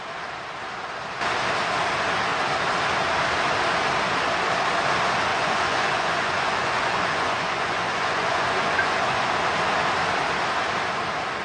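Heavy rain: a steady rushing hiss that comes in suddenly about a second in and eases off near the end.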